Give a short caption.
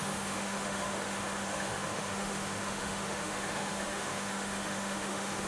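Subaru Baja's flat-four engine idling with the A/C running while the system takes an R134a charge: a steady hum under an even rushing noise.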